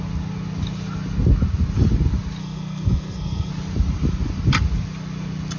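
Wind buffeting the microphone in irregular low rumbling gusts over a steady low hum, with a sharp click about three-quarters of the way through.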